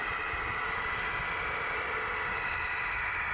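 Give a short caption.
Tamiya 1/14 scale RC semi truck running: a steady whine over a constant hiss, with an uneven low rumble underneath.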